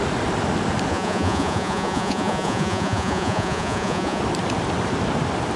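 Steady rush of a small mountain creek running over rocks and a little cascade, with a few faint clicks about one, two and four and a half seconds in.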